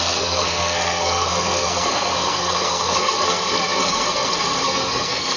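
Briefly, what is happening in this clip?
Cordless electric ratchet running steadily as it spins out a 13 mm top bolt, with a constant motor whine.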